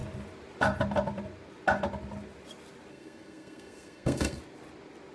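Four sharp knocks with a brief metallic ring as a stunt scooter is handled and set down. The second and third knocks, about a second apart, are the loudest, and the last comes a little over two seconds later.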